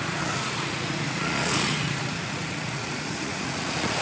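Toyota Grand Avanza's 1.3-litre four-cylinder petrol engine idling steadily, heard through the open bonnet.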